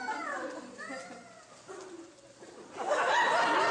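A voice sings a few sliding notes that fade out. About three seconds in, audience laughter breaks out and keeps going.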